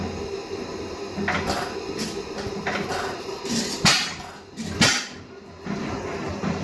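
1910 Allan Brothers 3 hp single-cylinder lamp-oil (kerosene) stationary engine with continuous-lamp ignition running, its gudgeon pin bush freshly repaired. A steady mechanical clatter, broken by a handful of sharp louder bangs in the middle, the two loudest about a second apart.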